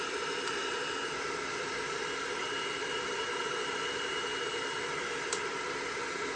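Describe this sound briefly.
Hand-held electric hair dryer blowing steadily: an even rush of air with a thin high whine over it, the tones shifting slightly a few times.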